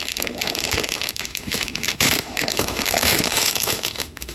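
Plastic wrapper of a football trading-card pack crinkling and tearing as gloved hands open it and pull out the cards, a run of irregular crackles with one sharp crackle a little past two seconds in.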